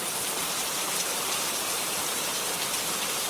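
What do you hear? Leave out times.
Steady, even rushing of water, like heavy rain or a fast flood stream, unbroken throughout.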